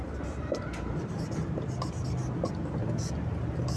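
Marker pen writing on a whiteboard in short strokes, with a few brief squeaks, over a low steady hum.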